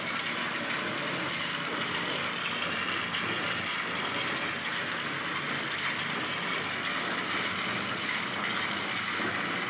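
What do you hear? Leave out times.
Motorised knapsack sprayer running steadily, its pump forcing anti-termite chemical through the hose and out of a rod lance pushed into the soil, with a steady hiss of liquid.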